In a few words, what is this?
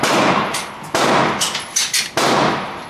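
gunshot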